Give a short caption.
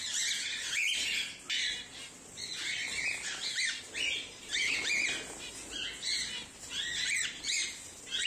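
A mixed aviary of cockatiels and zebra finches calling non-stop: many short overlapping chirps and squawks.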